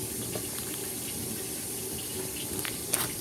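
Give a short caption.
Hands squishing and pressing a glittery slime with foam beads, giving faint wet squelches and a scattered handful of sharp little clicks and pops. A low steady hum sits underneath.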